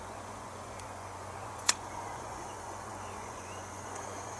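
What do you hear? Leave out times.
Steady low rumble of a Boeing 747 jet cruising high overhead.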